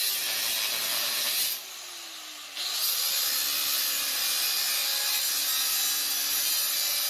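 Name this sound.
angle grinder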